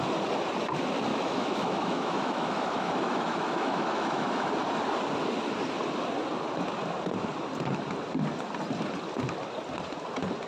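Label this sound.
river water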